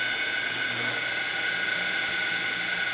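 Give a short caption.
Motorised kudzu-root juicing machine running steadily with a high whine as it grinds and presses the root.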